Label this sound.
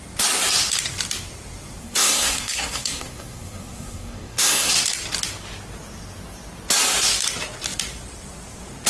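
air rifle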